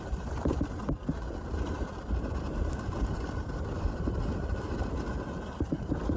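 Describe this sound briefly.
Surron Ultra Bee electric dirt bike riding a rough dirt trail, with constant rapid knocks and rattles from the bike over the bumps.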